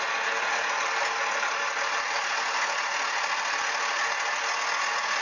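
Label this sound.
power tool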